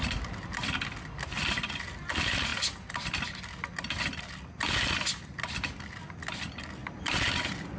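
Honda GX50 four-stroke brush-cutter engine being pull-started on its recoil starter: three pulls about two and a half seconds apart, and it does not catch. The mechanic notes the compression is weak.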